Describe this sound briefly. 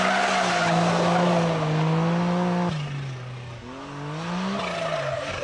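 Suzuki Cappuccino's small turbocharged three-cylinder engine revving up and dropping back again and again as it is driven hard through tight turns.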